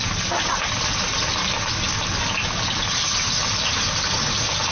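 Pieces of rohu fish frying in hot oil in a karai: a steady sizzle with small scattered crackles.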